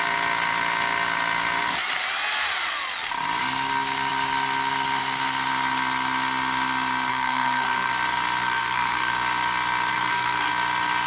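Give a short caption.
Electric rotohammer drilling into a concrete slab, running steadily.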